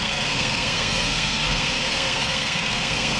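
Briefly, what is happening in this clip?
Cordless drill running steadily under load, boring into the steel wall of a gun safe.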